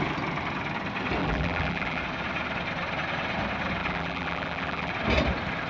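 Massey Ferguson 385 tractor's diesel engine idling steadily, with a single thump about five seconds in.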